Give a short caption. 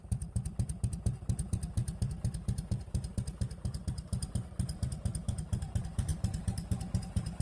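1959 Harley-Davidson FL's 74 cubic-inch Panhead V-twin idling steadily, with an even, rhythmic exhaust beat.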